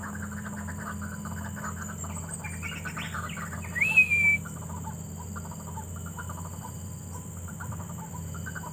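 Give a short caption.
White-breasted waterhens (burung wak-wak) calling in the scrub.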